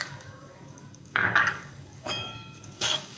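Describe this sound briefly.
Flat metal spatula scraping and stirring ghee-roasted finger millet (ragi) flour and almond slivers in a kadhai, in several separate strokes.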